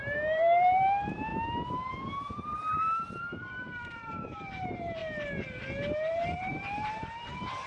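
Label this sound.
siren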